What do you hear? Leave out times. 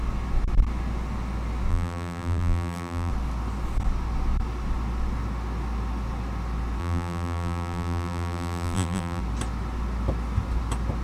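Steady low rumble of background noise.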